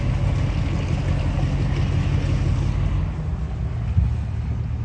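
Pickup truck driving slowly, heard from inside the cab: a steady low engine drone under an even hiss of tyre and air noise, with a small knock about four seconds in.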